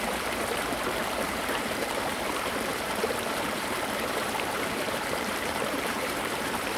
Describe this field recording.
Irrigation channels, Flow sound, birds sound, Zoom H2n MS+XY